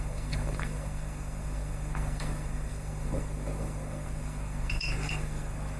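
Small model-kit parts handled by hand: faint clicks and rustles over a low steady hum, with one sharper, briefly ringing click about four and a half seconds in.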